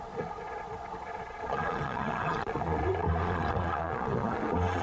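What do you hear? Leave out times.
Scuba diver breathing through a regulator underwater.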